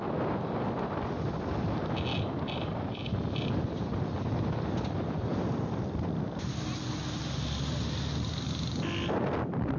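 Wind buffeting the microphone on a moving motorcycle, over the steady noise of the engine and road. A horn beeps four short times about two seconds in, and a higher hiss rises for a couple of seconds near the end.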